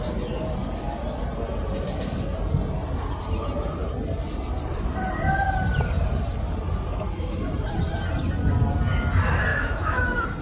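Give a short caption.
Insects chirping in a steady high chorus, with a rooster crowing several times in the distance.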